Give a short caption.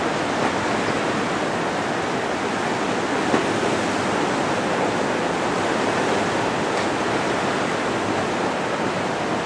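Steady rush of sea surf, an even noise with no rhythm or tones.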